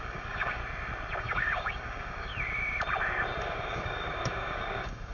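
Jefferson-Travis transistor radio's small speaker hissing with static and gliding whistles as its AM tuning dial is turned between stations. The static cuts out about five seconds in.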